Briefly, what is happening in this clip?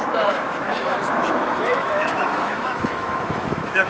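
Low, indistinct murmur of a group of people talking.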